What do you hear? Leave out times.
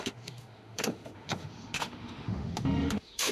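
Handling noises from hands working on a fridge door: irregular clicks, taps and knocks over scraping and rubbing.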